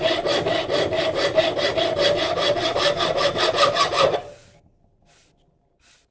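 Hand file rasping along the steel blade of a falchion clamped in a vise, in quick, even strokes about five a second. The filing stops abruptly about four seconds in, followed by two faint short scrapes.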